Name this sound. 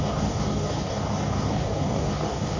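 reverse alarm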